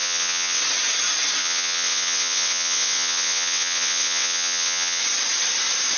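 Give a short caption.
Hypertherm Powermax 105 air plasma torch cutting through a 20 mm-wall mild steel pipe: a loud, steady hiss.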